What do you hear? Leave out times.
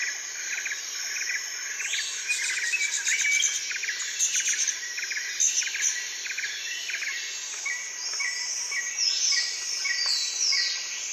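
Rainforest ambience: many birds calling with rapid chirps and falling whistles over a steady high buzz of insects.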